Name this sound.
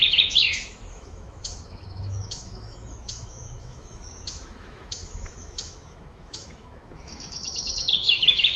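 animal calls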